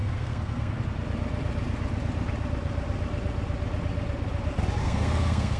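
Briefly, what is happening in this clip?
Harley-Davidson Electra Glide's 1690 cc V-twin engine running at low speed with its characteristic pounding exhaust.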